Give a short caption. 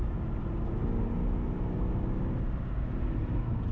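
Car engine pulling through the gears on a winding road, its pitch repeatedly rising under acceleration and dropping as it shifts or lifts off, over a steady rumble of road and tyre noise.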